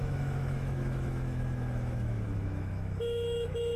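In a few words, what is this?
horn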